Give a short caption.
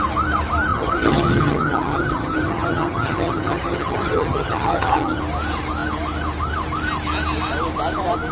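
Fire hoses spraying water with a steady hiss over a steadily running pump engine.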